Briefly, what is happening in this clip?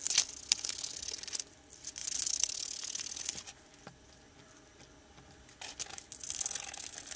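Scissors snipping through a paper pattern sheet, in runs of cuts, with the paper rustling as it is turned and handled.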